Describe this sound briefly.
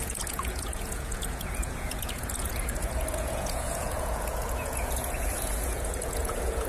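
Water running out of an open irrigation hose end and pouring onto wet soil, a steady trickling flow.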